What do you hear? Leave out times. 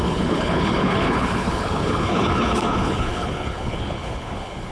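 Class 465 Networker electric multiple unit running under power.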